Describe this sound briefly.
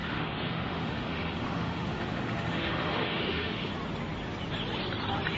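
Ducks calling: short, scattered calls over a steady low rumble.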